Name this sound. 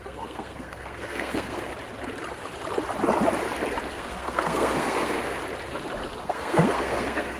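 ocean waves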